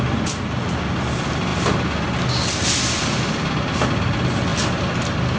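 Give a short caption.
Wet cement mortar slapping onto a brick wall as it is thrown on by hand, in sharp splats at irregular intervals, over a loud, steady engine-like drone of a machine running.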